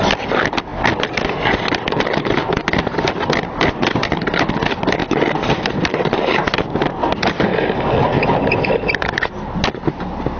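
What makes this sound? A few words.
firewood processor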